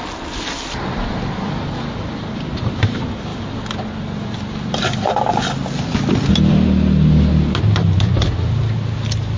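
A car engine runs with a low hum that swells about two-thirds of the way through. Over it come scattered sharp clicks and clacks of eggs and bowls being handled, with a quick run of four near the end.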